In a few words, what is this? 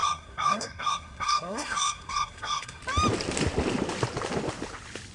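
duck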